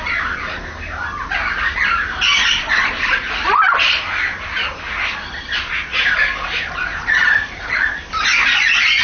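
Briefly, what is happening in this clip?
Pied myna (Asian pied starling) calling without a break: a chattering run of harsh squawks and short notes, with a few rising whistled glides.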